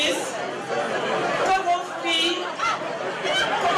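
A woman speaking through a handheld microphone and the hall's sound system, with chatter from the crowd behind her.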